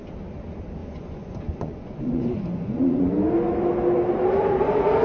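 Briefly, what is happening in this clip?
Blizzard wind howling in two long gusts, a moaning tone that rises and falls in pitch over a low hiss. There are a few sharp clicks between the gusts.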